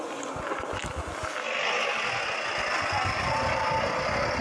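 A vehicle passing along a road: a steady rush of engine and tyre noise that swells about two seconds in, with low, uneven wind rumble on the microphone.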